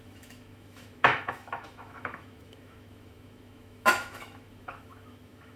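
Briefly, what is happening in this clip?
Stainless-steel couscoussier steamer basket clattering as it is handled over a clay dish, with raisins dropped into its perforated base.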